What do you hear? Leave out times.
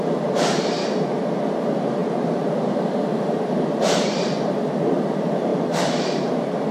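A steady drone of workshop background noise.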